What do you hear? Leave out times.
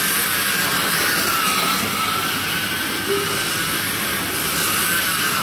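Slot car's small electric motor whining as it laps a banked oval track.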